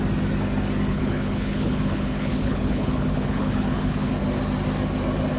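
Heavy construction machinery's diesel engine running steadily: an unbroken drone with a constant low hum over a noisy background.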